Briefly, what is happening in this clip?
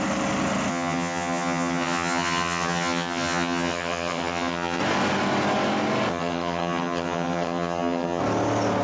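Drag cars' engines at the strip. First a Ford Maverick drag car's engine revs up and down; after a cut, engines run steadily at the starting line.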